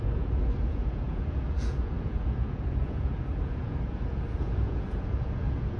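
Steady low rumble of a TTC Bombardier T1 subway train in the station, with one short click about two seconds in.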